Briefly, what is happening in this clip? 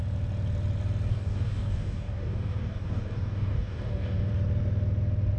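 Chevrolet Epica's 2.0-litre X20D1 DOHC 24-valve straight-six petrol engine idling steadily.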